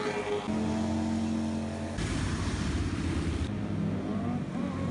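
Motorcycle engines revving and riding past in several short clips cut together. The engine pitch shifts at each cut, and some notes rise as the bikes accelerate.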